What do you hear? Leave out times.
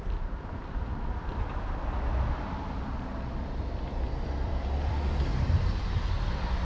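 Steady low rumble of wind and road noise on a moving action camera. A car passes.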